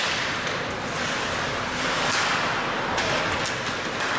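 Ice hockey play in a rink: skates scraping and carving on the ice, with a few sharp stick or puck clacks over steady rink noise.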